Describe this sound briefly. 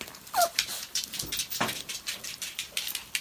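Kitten eating softened kibble: a run of small wet chewing clicks and ticks.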